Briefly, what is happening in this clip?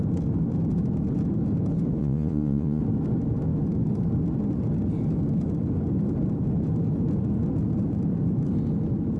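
Steady, loud cabin noise of an Airbus A330-300 moving along the runway, a low engine rumble heard through the fuselage.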